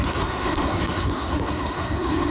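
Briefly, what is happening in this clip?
Model electric train running on the layout track: a faint motor hum with irregular clicks of the wheels over rail joints and points, fading away as the train moves off.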